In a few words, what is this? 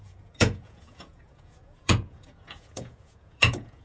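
knocking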